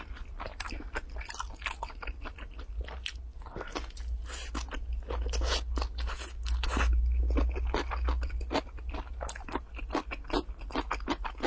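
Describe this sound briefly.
Close-miked mouth sounds of someone chewing a stuffed roll: a dense, irregular run of wet crackling clicks and soft crunches. A steady low rumble runs underneath.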